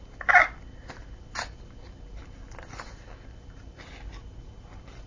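Cardboard perfume box being opened by hand, its end flap pulled open: scraping and rustling of card with a few sharp clicks, the loudest about half a second in.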